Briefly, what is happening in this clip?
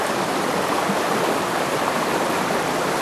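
The shallow Uda River rushing steadily over rocks and stony rapids.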